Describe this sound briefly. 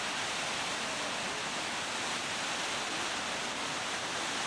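The Rhine Falls' water rushing steadily down the rocks, an even noise without a break.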